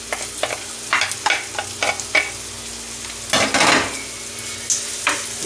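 Wooden spoon knocking and scraping chopped onion off a ceramic plate onto a tawa, several sharp taps in quick succession, then a louder scrape as the onion is pushed around in the oil about three and a half seconds in, over a faint sizzle of onion frying.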